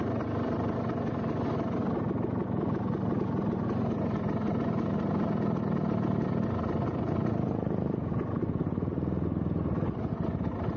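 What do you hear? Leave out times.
Motorcycle engine running continuously, its pitch wavering up and down with the throttle, with some clatter mixed in.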